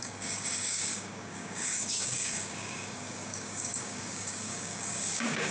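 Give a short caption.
Phutana (tempering spices) tipped into hot oil in a steel kadai, sizzling and spluttering in short spurts.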